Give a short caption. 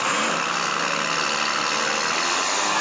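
Pickup truck engines revving hard under load during a truck tug-of-war, the engine pitch rising and falling.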